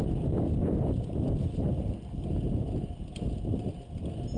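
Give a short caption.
Fixed-gear bicycle ridden at race speed: a low rumble of road and wind noise on the bike-mounted camera's microphone, with frequent rattling clicks.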